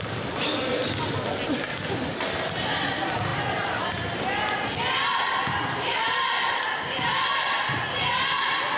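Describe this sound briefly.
Basketball game in a gymnasium: the ball bouncing on the hardwood court amid players' and spectators' voices.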